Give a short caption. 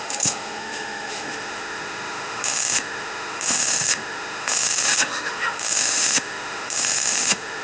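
Stick-welding arc from a DC inverter MMA welder laying short tack welds.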